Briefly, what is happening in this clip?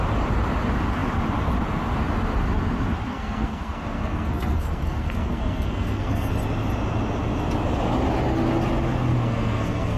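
Steady street traffic noise with a low, continuous engine hum.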